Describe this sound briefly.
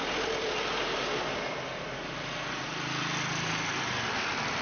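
Jet airliner engines, from an Airbus A320 touching down and rolling out on the runway: a loud, broad rushing roar that swells and eases several times.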